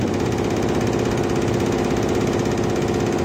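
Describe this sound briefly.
Lejia multi-head computerized embroidery machine stitching at high speed, a steady mechanical running hum.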